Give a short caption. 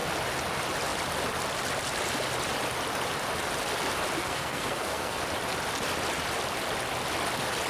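Shallow river water running over a gravel riffle, a steady rush with a few brief louder moments.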